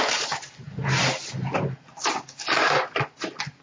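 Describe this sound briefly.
Cardboard box of hockey card packs being opened by hand, its packs lifted out and handled: an irregular run of short rustles, crinkles and clicks of card stock and pack wrappers.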